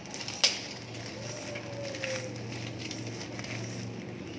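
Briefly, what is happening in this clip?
A yellow box cutter slicing open a plastic courier pouch, the plastic crinkling, with scattered sharp clicks and snaps.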